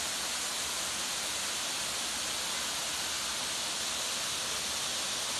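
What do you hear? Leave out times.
Nabegataki waterfall, a wide curtain of water falling into its plunge pool, making a steady, unbroken rush.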